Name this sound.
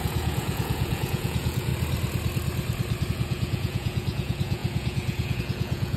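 drone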